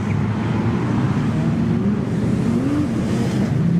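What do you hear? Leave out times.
Motor vehicle engine running, its pitch rising and falling a few times, over steady traffic noise.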